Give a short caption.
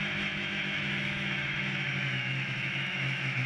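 Quadcopter drone's electric motors and propellers buzzing steadily in flight, heard up close from a camera on the drone. The pitch shifts as the drone manoeuvres.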